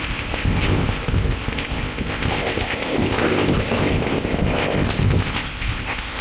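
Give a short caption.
Wind buffeting the microphone in uneven gusts.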